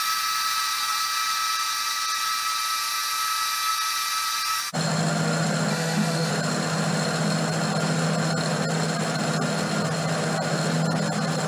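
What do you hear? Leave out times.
Homemade metal lathe running steadily, spinning a cast iron pulley while a boring tool opens up its bore.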